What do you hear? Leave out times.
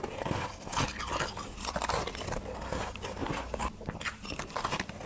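Close-miked biting and crunching of soft, powdery shaved ice, in a dense run of many small, irregular crunches.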